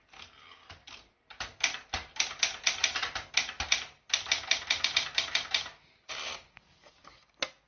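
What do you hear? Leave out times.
Brother Deluxe 1510 portable manual typewriter: a few scattered clicks as the paper is wound in with the platen knob.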